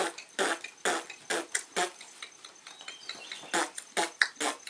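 A man's voice making short, breathy, percussive mouth sounds in a rough rhythm, about two a second, with a pause in the middle.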